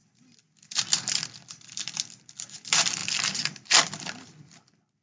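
A foil trading-card pack wrapper crinkling and tearing open in the hands, with louder rips about three and four seconds in.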